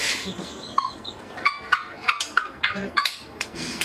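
A woman laughing hard, in a string of short high-pitched bursts.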